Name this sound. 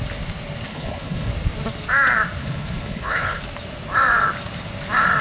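crow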